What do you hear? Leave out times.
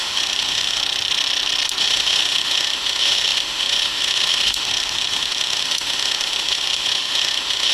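Spring-wound clockwork drive of a 1955 Dresden-built AK8 8 mm cine camera running.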